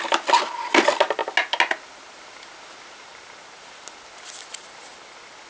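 Glass nail polish bottles being handled: a quick run of clicks and clinks over about two seconds, with one sharp knock in the middle, then a faint rustle near the end.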